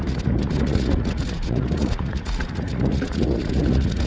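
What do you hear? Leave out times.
Wind buffeting the microphone of a rider moving along a dirt trail on a bike: a steady, uneven rushing noise that swells and dips in gusts.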